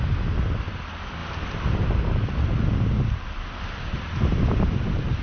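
Wind buffeting the camera's microphone in flight under a parasail: a loud, low, gusting noise that eases off briefly twice, about one and a half and three and a half seconds in.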